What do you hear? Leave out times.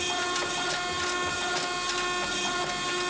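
Hydraulic forging press running: its pump and motor give a steady, pitched whine-drone with light clicks while a hot blade is squeezed between the dies.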